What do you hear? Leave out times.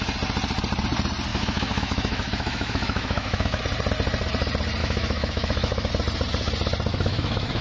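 Engine-driven homemade circular sawmill running steadily while a log of mahogany is fed along its table toward the blade.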